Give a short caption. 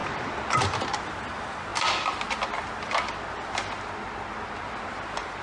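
Irregular clicks and knocks of plastic and metal helm parts being handled and pushed into place while a tilt piece and cover are fitted to a SeaStar hydraulic steering helm, with a handful of sharper clacks among lighter taps.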